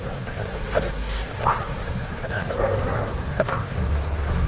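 Pen writing on paper: faint scratching in short, uneven strokes as a word is written out in cursive, over a low steady hum.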